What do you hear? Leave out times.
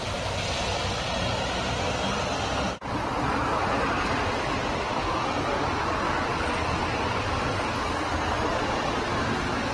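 Steady city street traffic noise.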